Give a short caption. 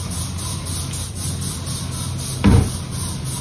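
Trigger spray bottle being squeezed to mist cleaner across restroom mirrors, over a steady low hum.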